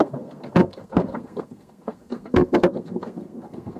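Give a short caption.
Irregular knocks and taps on a wooden boat deck.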